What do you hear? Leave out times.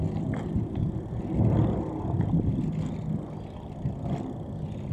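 Ride noise of an e-bike rolling up a street of patterned paving blocks: an uneven low rumble from the tyres and frame.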